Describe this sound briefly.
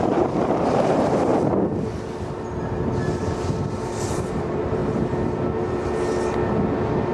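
Wind rushing over a camcorder microphone while skiing down a snowy slope, in swells that rise and fall with several abrupt changes.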